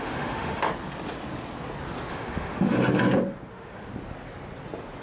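Strong wind blowing across the microphone, a steady rushing noise. About three seconds in comes a short, loud rumbling knock, after which the wind noise drops away.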